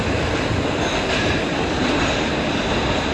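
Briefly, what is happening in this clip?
R142 subway train heard from inside the car as it runs through a tunnel: a steady, loud rumble of steel wheels on rail.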